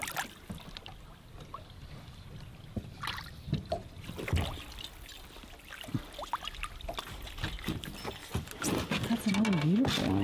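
Small water splashes and scattered light knocks as a landing net is dipped into the river and a fish is netted and lifted against the side of a boat, with one sharper knock about four and a half seconds in. A voice comes in near the end.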